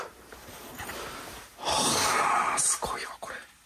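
A person's breathy, whispered exclamation, about two seconds in and lasting about a second.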